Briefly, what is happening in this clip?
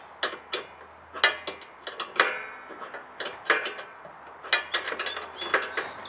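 Adjustable wrench clicking and clinking on a steel nut and bolt as it is turned and repositioned, tightening down a truck back rack's mounting nut: sharp metal ticks in irregular bursts.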